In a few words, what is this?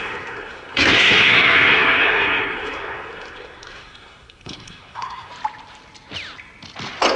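gunshot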